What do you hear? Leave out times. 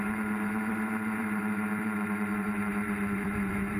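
Tricopter's electric motors and propellers running steadily in a hover, picked up by the onboard camera, a constant hum whose pitch dips and rises slightly a few times as the craft yaws and corrects its position. Low wind rumble buffets the microphone now and then.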